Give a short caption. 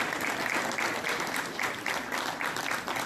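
Audience applauding.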